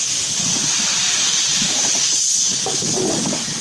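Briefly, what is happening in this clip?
Steady, loud hiss of steam from the open cylinder drain cocks of a Peckett 0-6-0 saddle-tank locomotive shunting slowly.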